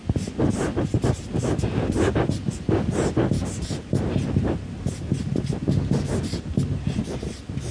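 Marker pen writing on a whiteboard: a busy run of faint, short, scratchy strokes.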